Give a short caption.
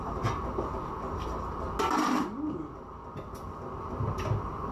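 Metal kitchen utensils and cooking pots clinking and knocking on the stove.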